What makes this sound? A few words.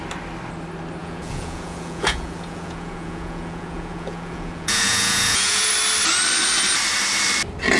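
drill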